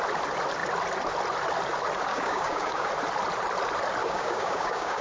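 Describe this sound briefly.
Flowing river water making a steady, even rushing sound with no change in level.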